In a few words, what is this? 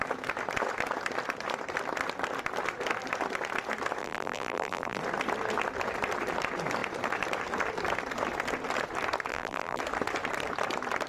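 applause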